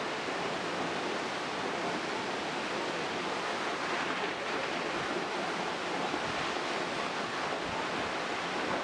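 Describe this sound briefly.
Large waterfall pouring down a cliff onto rocks: a steady, even rush of falling water.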